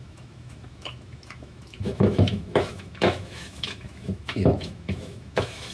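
Thick cookie dough being mixed in a bowl: a run of irregular wet squishes and light knocks that starts about one and a half seconds in.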